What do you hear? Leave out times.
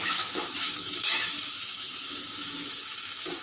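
Flat metal spatula scraping and stirring brinjal and potato cubes frying in oil in a metal kadai, over a sizzle.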